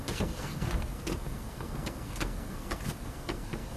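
A series of light knocks and clicks, about a dozen spread irregularly, from someone moving about and handling gear in a pickup's covered truck bed, over a steady low rumble.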